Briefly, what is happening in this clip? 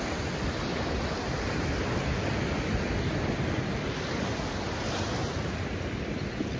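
Ocean surf breaking steadily on the beach, with wind.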